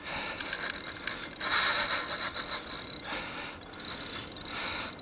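Fishing reel clicking rapidly in several bursts of a second or so while a hooked catfish strains the bent rod.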